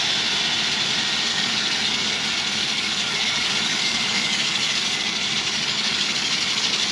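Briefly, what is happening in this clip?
Airliner's turbofan engine running with a steady loud roar and a high whine, with faint whining tones that slowly fall in pitch.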